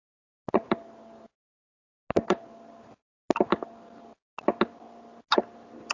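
Computer mouse clicks in quick pairs and triples, a group about every second. Each group is followed by a short faint steady hum that cuts off abruptly.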